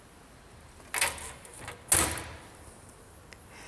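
Two knocks from the lid of a glass terrarium being slid and shut, about a second apart, the second louder with a short ring.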